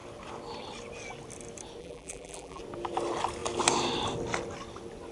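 Hooked bass thrashing and splashing at the water's surface beside the boat, loudest about three to four and a half seconds in, over a steady low hum.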